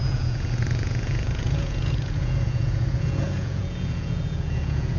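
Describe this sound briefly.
Large motorcycle engine running while riding through city traffic, heard from on the bike with road and wind noise.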